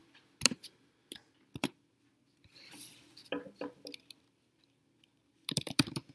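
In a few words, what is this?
keyboard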